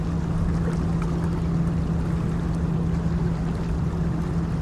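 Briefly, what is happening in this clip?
Steady low drone of a passing river vessel's engine over a constant wash of wind and water.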